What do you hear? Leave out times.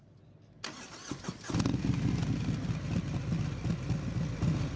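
Harley-Davidson Milwaukee-Eight 114 V-twin with an S&S 465 cam, breathing through a Bassani Road Rage III 2-into-1 exhaust.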